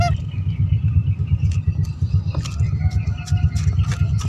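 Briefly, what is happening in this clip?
A short blade digging into sandy soil, giving a string of sharp clicks and scrapes, over a steady low rumble.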